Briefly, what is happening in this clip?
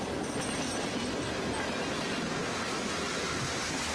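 Freight train cars rolling past close by: a steady, unbroken rumble and clatter of steel wheels on the rails as hoppers, tank cars and boxcars go by.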